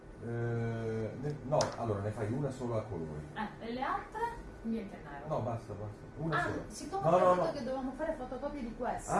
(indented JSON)
{
  "title": "In copisteria, h 10,30 25/01/2010",
  "description": "Copisteria, (romanlux) (edirol r-09hr)",
  "latitude": "38.11",
  "longitude": "13.36",
  "altitude": "27",
  "timezone": "Europe/Berlin"
}